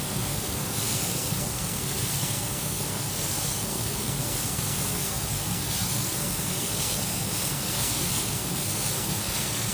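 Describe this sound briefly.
Beef cubes sizzling on a steel teppanyaki griddle, a steady hiss.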